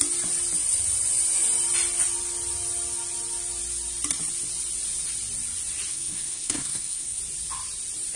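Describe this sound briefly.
Metal spoon clinking and scraping against a plastic bowl and a plate as sauce is scooped and spooned over fried food, in scattered taps and short scrapes.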